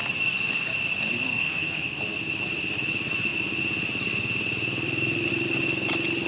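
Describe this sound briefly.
Insects droning in a steady, high, unbroken whine over a low background noise.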